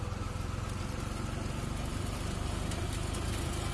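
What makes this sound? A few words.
engine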